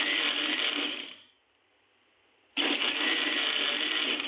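Electric mixer grinder blending a thick mango pulp and milk mixture, run in two short pulses: on for about a second and a half, off, then on again for about two seconds before cutting off.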